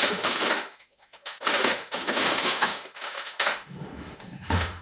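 Handling noise: four bursts of rattling, clattering sound, each up to about a second and a half long, with a low knock near the end.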